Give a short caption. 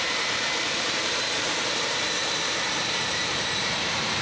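United Boeing 747-400's four Pratt & Whitney PW4000 turbofans spooling up to takeoff thrust.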